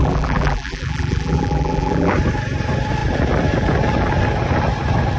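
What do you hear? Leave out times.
Small commuter motorcycle running along a paved road, heard from the rider's seat with a heavy rush of noise.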